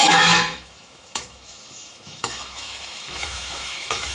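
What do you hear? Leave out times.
A metal spoon stirring minced-meat kheema in a non-stick kadai, knocking and scraping against the pan several times over a steady sizzle of the simmering masala.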